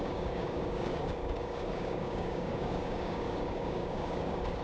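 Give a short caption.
Detroit Diesel 12V71 two-stroke V12 of a Kenworth W900A running steadily at motorway cruise, hauling a 40 ft container.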